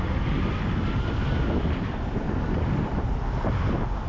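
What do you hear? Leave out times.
Steady wind rush on a cyclist's action-camera microphone while riding, mixed with the sound of road traffic.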